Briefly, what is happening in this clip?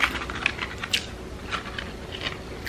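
A person chewing food with a mouth close to the microphone, a scatter of short crisp crunches and mouth clicks.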